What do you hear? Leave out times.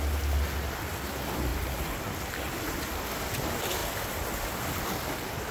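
Ocean surf washing against a rock jetty, with wind buffeting the microphone.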